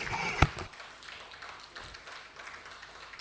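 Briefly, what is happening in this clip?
Knocks and rustling picked up by a desk microphone as a person sits down at the desk.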